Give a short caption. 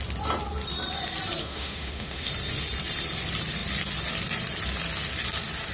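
Ginger and garlic paste sizzling in hot oil in a frying pan, moved around with a spatula. The sizzle grows slightly louder as it goes.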